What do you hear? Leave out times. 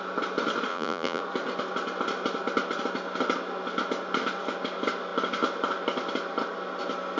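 Presto Fountain hot air popper running.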